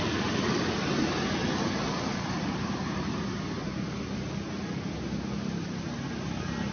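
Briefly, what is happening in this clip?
A motor vehicle passing on the road.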